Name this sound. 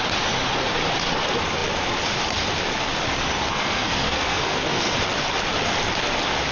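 machete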